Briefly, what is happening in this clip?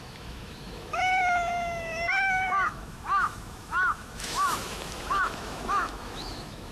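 Brown tabby-and-white cat meowing over and over, about a dozen calls.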